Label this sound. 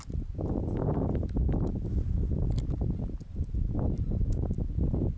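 wind noise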